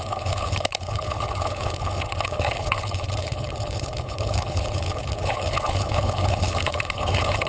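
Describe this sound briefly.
Mountain bike rolling along a dirt trail.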